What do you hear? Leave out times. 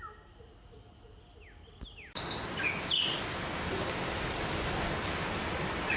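Black-hooded oriole calling.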